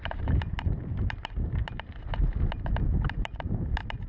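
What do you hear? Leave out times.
Mountain bike riding down a rough dirt trail: a constant rattle of sharp clicks and knocks from the bike over the bumps, over an uneven low rumble of tyres and wind.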